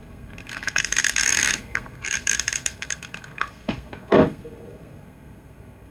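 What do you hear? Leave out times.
A hot glue gun and a small wooden block being handled: two spells of crackling, scraping noise as glue is fed onto the block.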